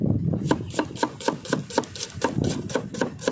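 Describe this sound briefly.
Shallots being sliced with a curved iron blade against a wooden pestle.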